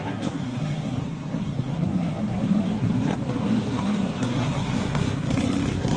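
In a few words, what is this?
car engine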